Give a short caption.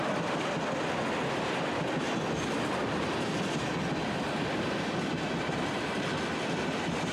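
Freight train of tank cars rolling past: steel wheels running on the rails in a loud, steady rumble.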